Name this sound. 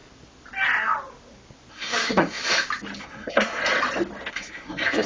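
rats splashing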